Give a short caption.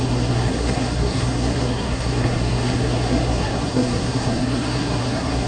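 Steady low mechanical hum of restaurant-kitchen equipment, with a few sharp clinks scattered through it.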